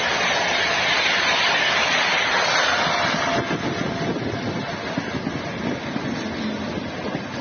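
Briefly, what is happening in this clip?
Gatimaan Express coaches rushing past at high speed, a dense roar of wind and wheels.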